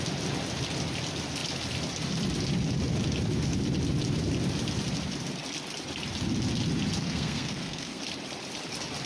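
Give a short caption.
Heavy rain falling steadily.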